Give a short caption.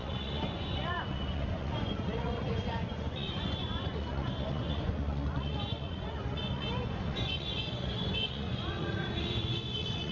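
Busy street noise: voices of passers-by over a steady rumble of motor traffic.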